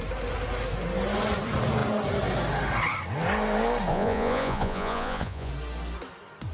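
Race car engine revving hard, its pitch rising and falling again and again as the throttle is worked through a hairpin, with tyres squealing as the car slides. The sound drops away near the end as the car drives off.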